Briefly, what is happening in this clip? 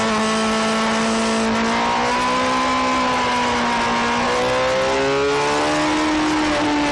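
Suzuki GSX-R sport bike's inline-four engine heard from a camera taped to the fuel tank, its pitch falling and rising several times as the throttle changes through bends, over a steady rushing noise of wind.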